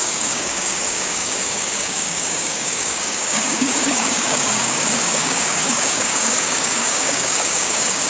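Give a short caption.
Waterfall in heavy monsoon flow: a steady rush of falling water.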